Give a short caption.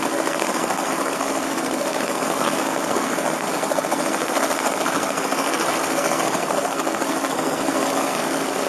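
Robinson R44 helicopter hovering on approach to a ridge-top landing, its piston engine and rotor running steadily, with a few brief clicks.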